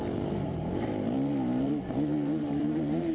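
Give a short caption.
Dirt bike engine heard from a camera mounted on the bike while riding a motocross track, revving up and falling back again and again through the gears. Muffled, with a steady rush of noise under it.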